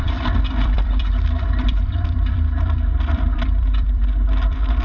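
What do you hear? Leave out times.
Mitsubishi Lancer Evolution IX rally car's turbocharged 2.0-litre four-cylinder engine running hard, heard from inside the cabin over steady low rumble and tyre noise on gravel.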